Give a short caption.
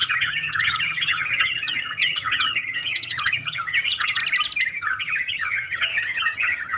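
Yellow-vented bulbuls singing without a break: a dense, busy stream of bubbly chirps and whistles, cut through again and again by short, fast rattling trills.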